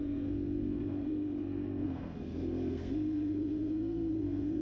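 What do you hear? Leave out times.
The single-cylinder four-stroke engine of a 2019 Apollo 250RX dirt bike running hard under way. Its note holds steady for stretches and changes pitch in steps, with a few short dips as the throttle is eased.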